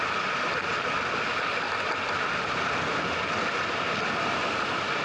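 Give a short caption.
Steady rushing noise of wind and road from a camera mounted on a moving vehicle.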